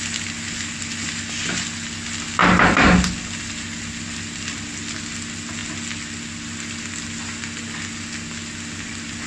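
Shrimp fried rice sizzling faintly in a frying pan as it is stirred with a spatula, with three sharp knocks in quick succession about two and a half seconds in.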